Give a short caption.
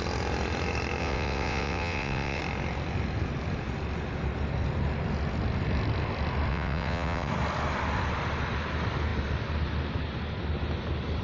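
Heavy trucks passing on a highway.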